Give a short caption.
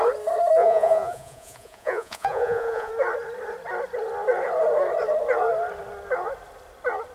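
A pack of hare hounds giving tongue, several voices baying together in repeated bouts.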